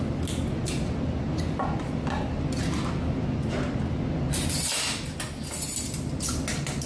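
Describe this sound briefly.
A baking powder container being opened and measured from: a run of light clicks and taps from its lid and a measuring spoon.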